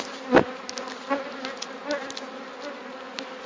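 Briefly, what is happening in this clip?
A swarm of honeybees humming steadily, in a drone of several even tones, with bees buzzing close past the microphone.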